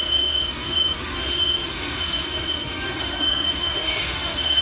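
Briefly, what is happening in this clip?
Steady high-pitched jet whine over a broad rush of noise from a Boeing 747 on an airport apron.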